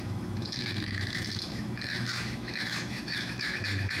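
A small green facial pad being rubbed and squeezed between the hands: soft, irregular scratchy rubbing that gets busier about half a second in.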